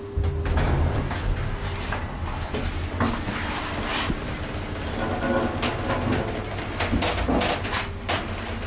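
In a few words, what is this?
elevator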